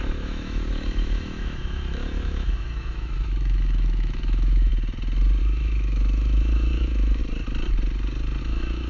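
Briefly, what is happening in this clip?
Off-road dirt bike engine being ridden hard, revving up and dropping back over and over.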